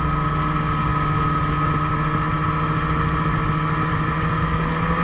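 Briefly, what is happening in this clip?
Ski-Doo snowmobile engine running at a steady cruising speed, its pitch easing up and down gently a couple of times with the throttle.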